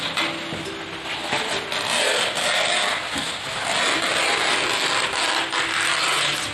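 Kitchen knife slicing a fresh banana leaf along its midrib: the blade scrapes and the leaf rustles in a few rough strokes, starting about one and a half seconds in.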